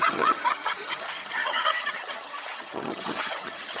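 Legs wading through shallow river water, sloshing and splashing with each stride. Twice, in the first second and again about two seconds in, a run of short high-pitched calls repeats quickly over the water noise.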